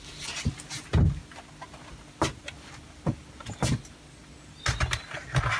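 Knocks and clunks of a 3D-printed plastic InMoov robot torso being lowered onto its base and settling on a ring of steel ball bearings, over a faint steady low hum. The loudest is a low thump about a second in, followed by several sharper knocks.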